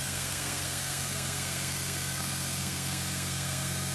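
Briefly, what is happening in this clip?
Tractor-towed street sweeper working along the kerb: the engine and sweeper machinery run with a steady low drone, over an even hiss from the rotating side brush scrubbing the asphalt. It eases off slightly as the machine moves away.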